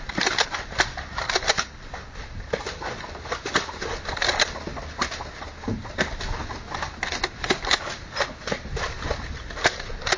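Irregular clicks and knocks from a Nerf foam-dart blaster being cocked and fired and from the camera bumping against a wooden bunker wall, over a steady low rumble of wind on the microphone.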